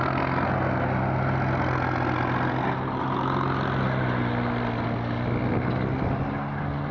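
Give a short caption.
Massey Ferguson 35X tractor's three-cylinder diesel engine running hard and loud.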